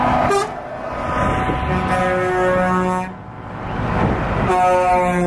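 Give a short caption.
Truck air horns sounding over the engines of trucks driving past. There are several long blasts, some holding one chord and some stepping between notes like a short tune.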